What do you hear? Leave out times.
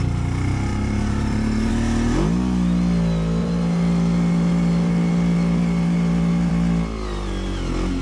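Quad bike engine revving hard on rough ground. The pitch dips and climbs several times.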